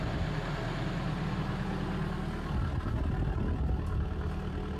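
Diesel-driven hydraulic rig heater running steadily, its small Caterpillar C4 engine humming under the rush of its hot-air blower. A brief low rumble comes about three seconds in.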